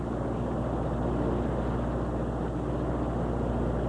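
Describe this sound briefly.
A fishing boat's engine running steadily: a low, even drone with a faint steady hum above it.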